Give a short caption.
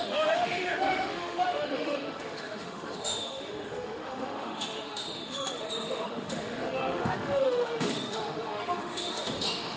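Basketball game in a gym: the ball bouncing on the court and players' shoes squeaking, under steady crowd chatter and shouts that echo through the large hall.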